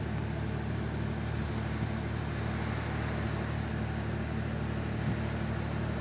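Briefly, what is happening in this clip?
Steady low hum of an engine running, over an even hiss consistent with small waves washing onto the beach.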